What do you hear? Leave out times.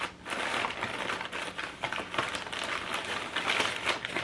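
Crumpled newspaper packing rustling and crinkling as hands dig through it in a cardboard box.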